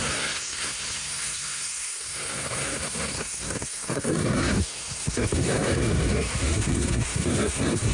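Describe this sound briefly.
65-amp Hypertherm plasma cutter on an Arcdroid CNC arm firing its arc and cutting half-inch steel plate.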